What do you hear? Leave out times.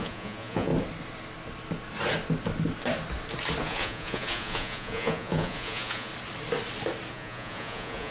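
Hands opening a trading-card box and handling its metal tin: cardboard rustling and scraping, with irregular clinks and knocks of the tin and its lid.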